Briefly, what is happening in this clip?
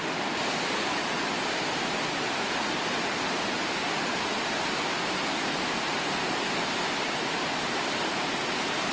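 Steady rushing of white water over the rocky rapids of the Uruguay River narrows, an even roar with no breaks.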